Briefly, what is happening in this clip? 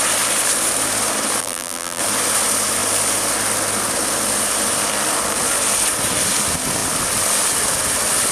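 Medical helicopter running on the ground with its rotors turning: steady rotor and turbine noise with a high whine.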